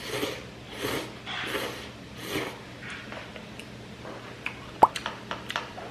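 Noodles from a paper cup of instant ramen slurped in four quick pulls, then several sharp clicks and taps of chopsticks against the cup and its foil lid.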